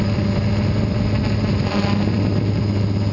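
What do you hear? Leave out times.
FPV multirotor drone's electric motors and propellers buzzing steadily, heard from the onboard camera, the pitch shifting slightly as the throttle changes.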